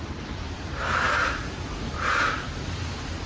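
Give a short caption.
A person's audible breaths, heavy nasal inhales and exhales, taken during a stretch.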